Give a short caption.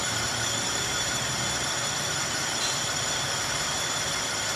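Metal lathe running with a low hum.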